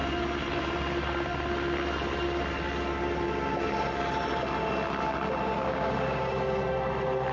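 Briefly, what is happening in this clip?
Helicopter hovering, a steady rotor and turbine sound.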